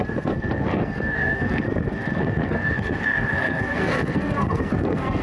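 Wheeled armoured vehicle on the move, heard from its roof: continuous engine and running noise with constant rattling and a steady high whine.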